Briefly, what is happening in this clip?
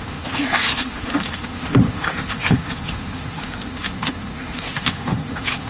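Kayak being paddled through still water: soft paddle dips and drips, with a scattering of sharp knocks and clicks.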